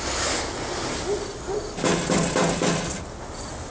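A low, pitched hooting sound of a few short pulses about two seconds in, with fainter low notes just before it.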